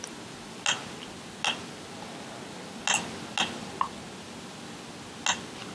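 Computer mouse button clicking six times at irregular intervals, short sharp clicks against near silence.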